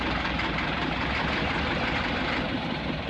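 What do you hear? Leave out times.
Diesel engine of a small narrow-gauge yard locomotive running steadily as it pushes a boilerless steam locomotive chassis down the track.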